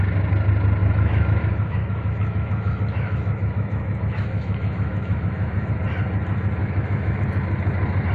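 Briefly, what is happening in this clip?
Diesel locomotive engine approaching a level crossing, its low rumble growing steadily louder.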